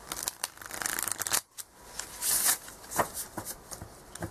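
A tarot deck being riffle-shuffled: a rapid run of card flicks lasting about a second and a half, a second shorter flurry a moment later, then a few single knocks near the end.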